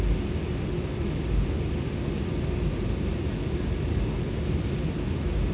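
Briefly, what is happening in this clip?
Cabin noise inside an Airbus A320 taxiing: a steady engine hum and drone.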